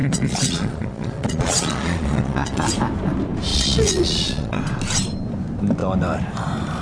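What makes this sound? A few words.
metal clinks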